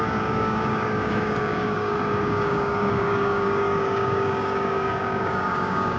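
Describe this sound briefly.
Mercury 85 hp outboard motor running a speedboat under way, heard from on board.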